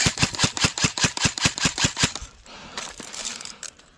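Airsoft rifle firing a rapid string of about fifteen shots, six or seven a second, for about two and a half seconds, followed by a few fainter clicks.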